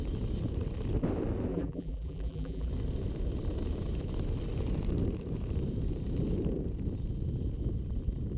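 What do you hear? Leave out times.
Wind buffeting the microphone of a helmet-mounted action camera during a parachute canopy descent: loud, steady and gusty.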